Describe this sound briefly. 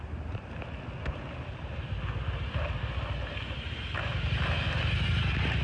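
Outdoor ambience with wind buffeting the microphone and faint voices in the distance.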